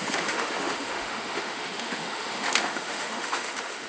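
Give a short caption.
Calm sea lapping and washing against shoreline rocks, a steady even hiss.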